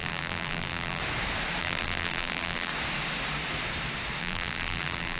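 Typhoon storm noise of wind and rain: a steady, even rush with a low, unsteady rumble underneath.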